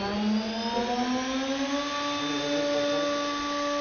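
Wood CNC router spindle motor spinning up: a whine that rises in pitch and levels off to a steady pitch about two seconds in.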